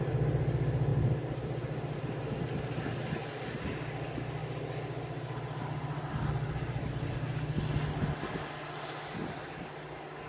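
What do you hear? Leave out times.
Metra EMD F40PHM-2 diesel locomotive throttling up to push a commuter train out of the station.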